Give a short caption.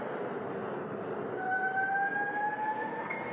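Metal lathe running steadily.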